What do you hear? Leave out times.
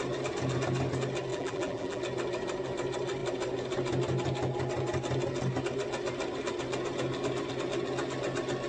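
Electric sewing machine stitching a seam around a fabric mask.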